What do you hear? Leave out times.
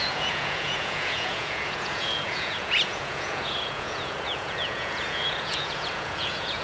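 Crows cawing now and then over a steady background of outdoor noise, with other short bird calls scattered through. A couple of sharp clicks.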